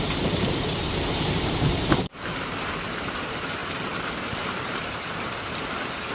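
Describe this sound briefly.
Steady spring rain falling, an even hiss.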